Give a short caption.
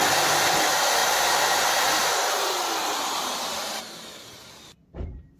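Hand-held power drill with a metal-cutting bit drilling out an existing rivet hole in a metal tent-frame pole.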